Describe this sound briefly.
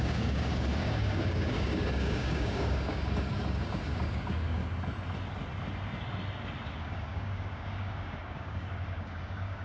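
A regional diesel multiple unit passes on the near track with a loud low engine drone, over rail and wheel noise.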